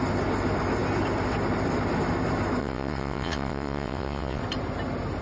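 Borewell drilling rig running: a steady, loud engine drone with a low hum. It drops slightly a little past halfway, and a few faint clicks come near the end.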